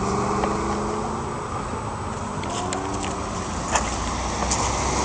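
Audi R8 engine accelerating away, its pitch climbing in a few successive rises, with a few sharp clicks and a low rumble growing near the end.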